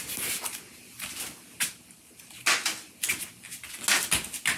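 Bare feet of a child running on a rubber floor mat: a few short, irregular thumps starting about two and a half seconds in and bunching near the end, over quiet room tone.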